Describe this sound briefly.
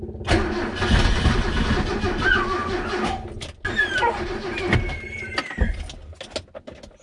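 Toyota KE70 Corolla's engine being cranked on the starter in repeated attempts to start it, on a battery that is low.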